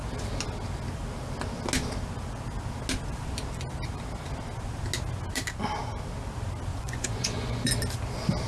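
Sharp metallic clicks and clinks, about six spaced irregularly, the loudest about 1.8, 5.5 and 7.8 seconds in, as needle-nose pliers and small steel parts knock against a Weasel starter motor being reassembled. A steady low hum runs underneath.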